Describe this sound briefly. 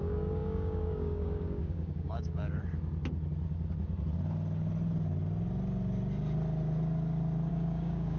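Turbocharged Polaris RZR side-by-side's engine running while driving slowly over a rocky trail, heard from inside the cab.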